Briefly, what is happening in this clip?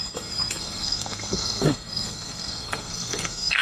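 Rainforest insects chirring steadily in a high, pulsing band, with a few scattered sharp knocks and clicks.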